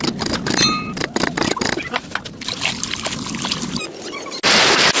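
Cleaver chopping garlic on a wooden chopping board, a quick run of sharp knocks, then water splashing as meat is washed by hand in a plastic basin. About four and a half seconds in, a steady hiss starts suddenly.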